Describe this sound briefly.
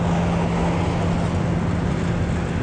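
Loud, steady drone of engines and machinery aboard a roll-on/roll-off ferry, with a constant low hum throughout.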